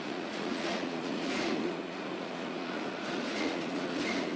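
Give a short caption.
R160A-1 subway train pulling into the station: a loud, steady rumble of wheels on rail with repeated clacks as the wheels cross rail joints.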